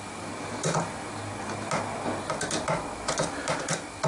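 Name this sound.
screwdriver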